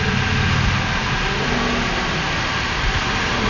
Soundscapes > Urban
On the Battello Boat while Approaching - Biennale Exhibition Venice 2025
On the boat from the train station to the exhibition. The boat is a classic Venice bus boat called "battello". The Battello is approaching to let people go out. Sound recorded while visiting Biennale Exhibition in Venice in 2025 Audio Recorder: Zoom H1essential